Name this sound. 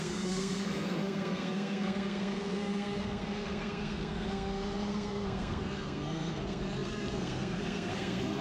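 dirt bike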